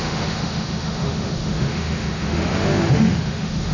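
Lifted 2001 Honda CR-V's 2.0-litre four-cylinder engine running under load as it wades through a muddy creek crossing, with water sloshing around the wheels. There is a brief louder rise about three seconds in.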